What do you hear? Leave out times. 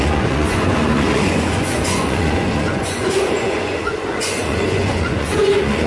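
Freight train of open-top hopper cars rolling past at close range: steady rumble with wheels clicking over rail joints and a few short squeals from the wheels.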